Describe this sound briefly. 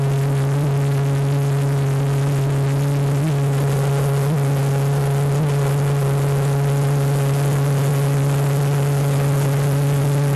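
Homebuilt propane-fuelled jet engine with no moving parts, running loud.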